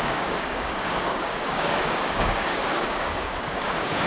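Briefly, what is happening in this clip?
Small lake waves lapping against a rocky shore, with wind blowing on the microphone.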